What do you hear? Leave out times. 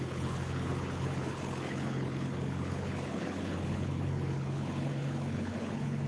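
Mahindra tractor's diesel engine running hard under load as it hauls a sand-laden trolley up a steep lane, its pitch rising and falling with the throttle.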